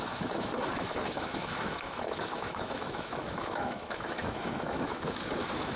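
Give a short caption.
Mountain bike rattling over a rough dirt singletrack: a steady rush of tyre and bike noise broken by frequent sharp knocks and clatters as it rides over bumps.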